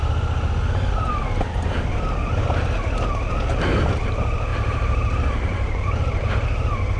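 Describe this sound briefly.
Honda CRF1000L Africa Twin's parallel-twin engine running while the bike is ridden off-road, the revs rising and falling.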